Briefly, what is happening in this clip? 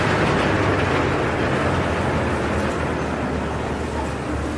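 Tour boat's engine running with a steady low hum under a broad rushing noise as the boat gets under way from the pier.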